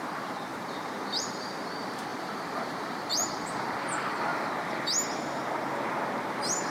SQN 303 - Bloco F - Brasília, Brazil - AQN 303 - Bloco F - Brasília, Brazil
ambient sound in SQN 303 - Brasília, Brazil - WLD
Brazilian Federal District, Brazil, 18 July, 09:30